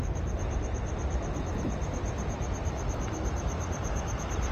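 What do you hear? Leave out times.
Insects chirping in a rapid, even, high-pitched pulsed trill over a low rumble.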